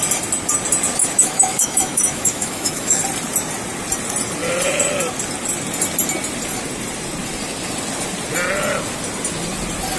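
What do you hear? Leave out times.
A flock of sheep and goats.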